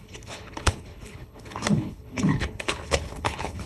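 Light crinkling and scattered sharp clicks of clear plastic zipper envelopes being flipped through in a ring binder.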